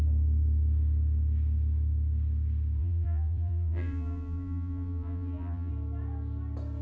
Borbeck - Mitte, Essen, Deutschland - essen, traugott weise school, sound room
In der Traugott Weise Schule einer Förderschule mit dem Schwerpunkt geistige Entwicklung - im Klangraum. Der Klang der Gongs und Klangschalen.
Inside the Traugott Weise school at the sound room. The sound of the gongs, chimes and sound bowls.
Projekt - Stadtklang//: Hörorte - topographic field recordings and social ambiences
Essen, Germany, 14 May 2014, ~13:00